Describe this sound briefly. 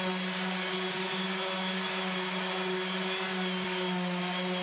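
Makita random orbital sander with 240-grit paper running steadily, sanding back dyed figured maple.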